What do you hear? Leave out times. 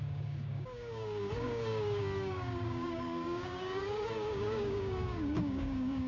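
Onboard sound of a Williams Formula 1 car's V8 engine.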